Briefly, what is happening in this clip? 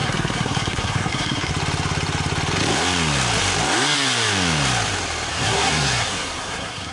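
BMW R1250R's 1254 cc boxer twin idling steadily.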